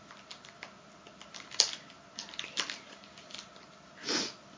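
Scattered light clicks and taps of hands handling a pair of sterling silver earrings and their small jewellery box, with sharper clicks about two and three seconds in and a brief swish near the end.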